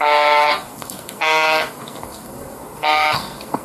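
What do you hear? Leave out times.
Handheld electrolarynx pressed against the throat, giving a flat, unvarying buzz: an artificial voice for speaking after the larynx is removed. It sounds in four short bursts.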